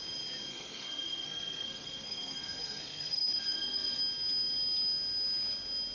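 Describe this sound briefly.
Pipe welding machine running, steel strip passing through its forming rollers: a steady machine noise with several high-pitched tones held throughout.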